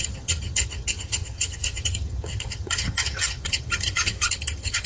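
A fairly dull X-Acto blade scraping the plating or blackening off the back of a small metal HO-scale model train wheel and its axle: faint, quick scratchy strokes, several a second.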